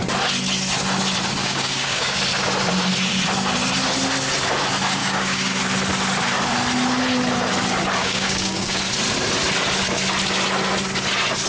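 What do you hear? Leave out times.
High-pressure car-wash wand spraying a jet of water onto a dirt bike. The spray hisses loudly, coming on abruptly and holding steady, with a low steady hum underneath.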